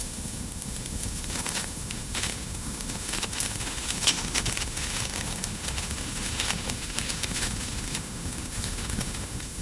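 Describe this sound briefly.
Wood fire crackling with many irregular small pops under a grill grate where a steak is cooking.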